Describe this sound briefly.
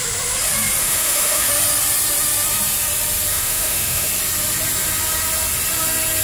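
Small R/C helicopter with a multi-blade rotor head running: a whine of motor and gears with the whir of the rotor.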